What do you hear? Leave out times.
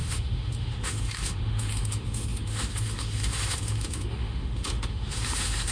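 Foil-lined paper sandwich wrapper crinkling and rustling as it is unfolded by hand.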